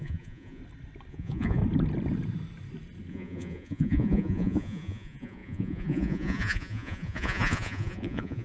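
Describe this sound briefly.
Scuba diver breathing through a regulator underwater.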